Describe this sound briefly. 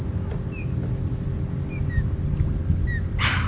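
Steady low rumble of wind buffeting the microphone.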